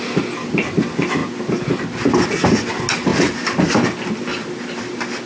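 English mastiff puppy panting in quick, rhythmic breaths as it humps a plush rocking horse. The breaths are loudest about halfway through and fade away near the end.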